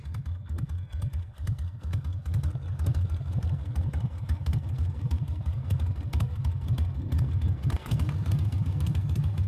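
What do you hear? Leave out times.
Custom Harley-Davidson V-twin motorcycle engine running.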